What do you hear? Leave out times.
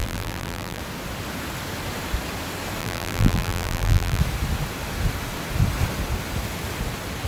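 Steady hiss of wind and surf on an open rocky shore.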